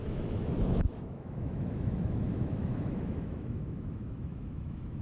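Ocean surf and wind buffeting the microphone: a steady rushing noise, heaviest in the low end, that drops off abruptly about half a second in and then goes on more softly.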